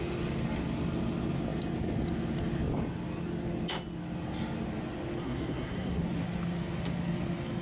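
A diesel engine idling steadily, a low even hum, with a couple of sharp metallic clicks about three and a half seconds in.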